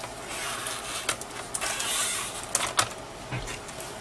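Hard plastic case of a Commodore LCD laptop being handled as its hinged screen lid is folded shut: a soft sliding rub, then a few light clicks and a low knock as the lid settles and the machine is moved.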